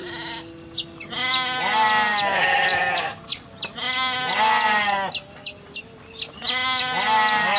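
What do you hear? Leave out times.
Sheep bleating.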